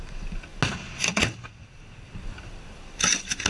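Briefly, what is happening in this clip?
Fireworks shells in mortar racks being fired by hand with a road flare: a string of sharp bangs at irregular intervals, some in quick pairs.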